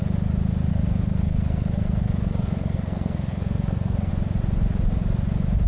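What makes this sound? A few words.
buggy engine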